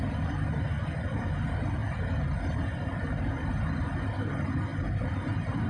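Steady rumble of a car driving at road speed, heard from inside the cabin.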